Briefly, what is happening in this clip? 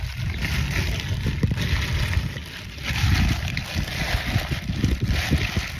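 Clear plastic bag crinkling and rustling as it is handled over a bowl of raw shrimp, chili and vegetables.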